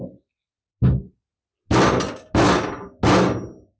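Hammer blows on a socket set over a loose valve seat, driving the seat back into a Briggs & Stratton overhead-valve cylinder head. There are five metallic strikes: two lighter ones about a second apart, then three louder ringing blows about two-thirds of a second apart.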